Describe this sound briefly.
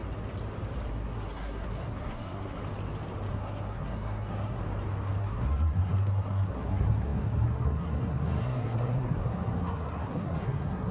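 City street traffic: motor vehicle engines running close by.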